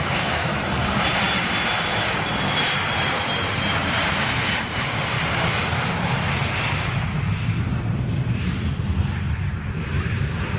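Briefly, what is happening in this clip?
Embraer E170 regional jet's turbofan engines at takeoff power during the takeoff roll and liftoff.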